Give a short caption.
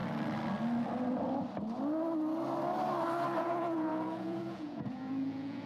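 Audi Quattro rally car's turbocharged five-cylinder engine at full rally pace, the revs climbing hard and dropping sharply again and again as the driver shifts gear and lifts for corners.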